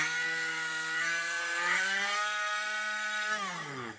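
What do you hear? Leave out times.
Stihl MS 170 two-stroke chainsaw engine, being set up to run on methanol, idling steadily while its carburetor is adjusted.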